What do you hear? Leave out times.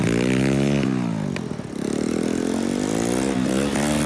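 Engines of Honda ATC three-wheelers revving up and easing off again and again, about eight rises in pitch, as they ride on snow.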